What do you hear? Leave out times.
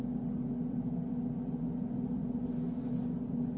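Steady low mechanical hum, one unchanging tone with overtones, with a few faint clicks.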